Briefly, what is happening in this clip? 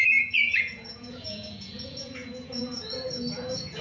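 Oriental magpie-robin singing.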